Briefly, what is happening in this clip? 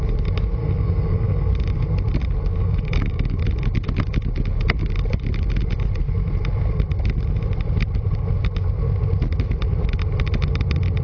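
Steady low wind rumble on a handlebar-mounted camera of a moving road bike, mixed with tyre and road noise.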